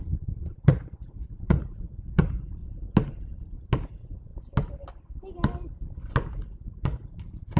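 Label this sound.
basketball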